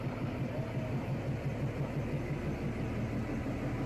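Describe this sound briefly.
Narrow-gauge Kalka–Shimla toy train rolling past, a loud steady rumble of its coaches on the rails.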